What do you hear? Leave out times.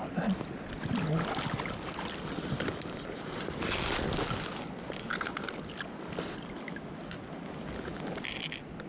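River water running over rocks, a steady rushing, with small splashes and knocks as a small trout is handled in a landing net.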